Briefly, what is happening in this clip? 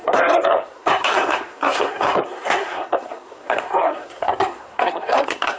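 A mastiff chewing and crushing a plastic bottle: a dense run of irregular crackles and crunches of the plastic.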